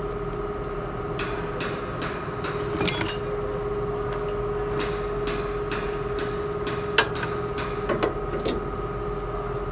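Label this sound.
shock absorber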